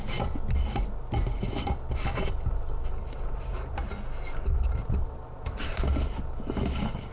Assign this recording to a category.
Sound effects > Objects / House appliances